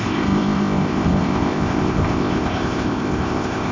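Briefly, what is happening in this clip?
Diesel engines of a maize forage harvester and its tractor running steadily under load.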